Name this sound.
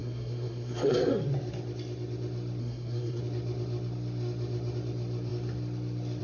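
beard trimmer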